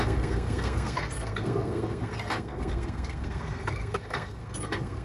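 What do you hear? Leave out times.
Tractor engine running with a steady whine while the trailer's hydraulic ram holds the tipper bed raised to unload silage.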